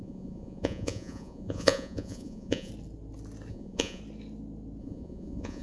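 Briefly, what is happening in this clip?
Spoon scooping thick sourdough batter out of a mixing bowl into a foil pan of melted butter.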